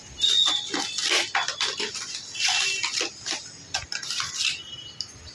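Plastic packets of powdered fishing bait and a cardboard box being handled, giving irregular rustles and light knocks.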